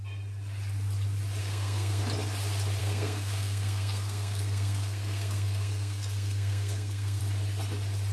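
Bhatura deep-frying in hot oil in a kadai: the oil sizzles and bubbles steadily around it. A steady low hum runs underneath.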